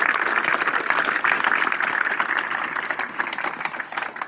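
A crowd of people applauding, the clapping thinning out and fading away toward the end.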